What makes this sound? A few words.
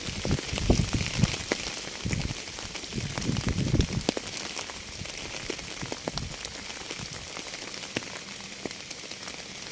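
rain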